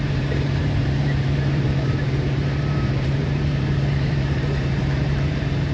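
Running machinery making a steady, unchanging low hum.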